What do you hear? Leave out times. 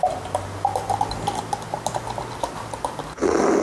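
Beer being poured from an aluminium can into a glass: liquid glugging with many small crackles and pops of foam fizzing.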